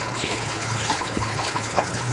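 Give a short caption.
Water trickling and sloshing in a catfish tank as it is stirred with a stick and a dip net.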